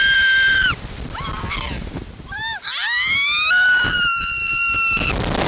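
Young women screaming as a Slingshot reverse-bungee ride launches them upward: one long high scream at once, then a rising scream held for about two seconds from about three seconds in. A low rush of wind buffets the microphone underneath.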